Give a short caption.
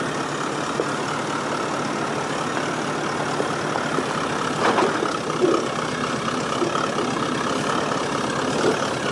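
Toyota LandCruiser VDJ79's 4.5-litre V8 turbo-diesel running at low revs as the truck crawls through a washout, growing steadily louder as it comes closer.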